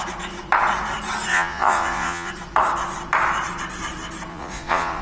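Chalk writing on a chalkboard: several sharp taps as the chalk strikes the board, each followed by a short scratch as a letter is drawn.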